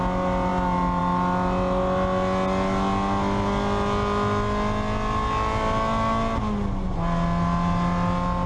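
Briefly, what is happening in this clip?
Spec Miata race car's four-cylinder engine heard from inside the cockpit, running hard at high revs with its pitch climbing slowly under load.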